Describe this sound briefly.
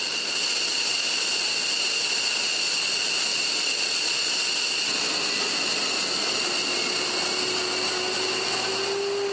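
F-15C Eagle's jet engines running on the ground: a steady high-pitched turbine whine over a rushing hiss.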